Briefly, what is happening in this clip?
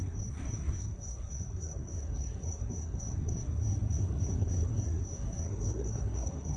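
Crickets chirping in a steady, regular pulse.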